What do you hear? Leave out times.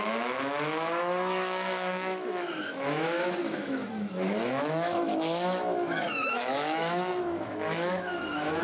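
A car's engine revving hard and its tires squealing as it spins donuts. The pitch swings up and down over and over as the throttle is worked.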